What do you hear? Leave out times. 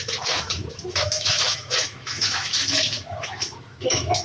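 Water running and splashing in uneven bursts, with small clinks and kitchen handling noise, as a thickener is mixed with water in a cup.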